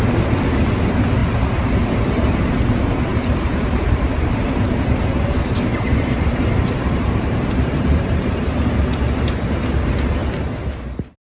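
Strong wind buffeting the microphone, a loud, uneven low rumble that cuts off abruptly near the end.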